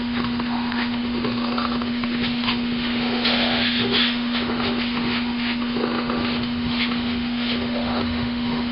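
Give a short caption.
Domestic cat purring while it chews and paws at a small fabric toy.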